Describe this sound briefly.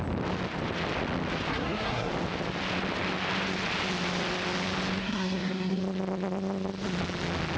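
Quadcopter's electric motors and propellers humming steadily in flight, heard from the camera on board.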